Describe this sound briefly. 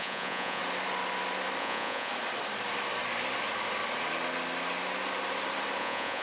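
M109A3 2½-ton army shop van truck's multifuel diesel engine running, heard from inside the cab.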